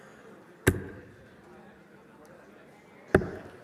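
Two darts striking a Winmau Blade 6 bristle dartboard, each a sharp, short impact, about two and a half seconds apart, over faint arena background noise.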